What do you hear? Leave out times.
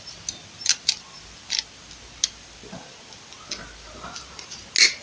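Small clicks and taps of hand tools from a tyre puncture repair kit, pliers and the T-handle plug insertion tool, being handled.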